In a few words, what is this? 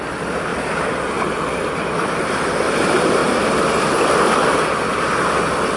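ocean waves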